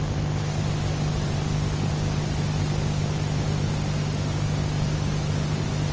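Steady static hiss with a low electrical hum, unchanging throughout; no commentary or crowd reaction stands out.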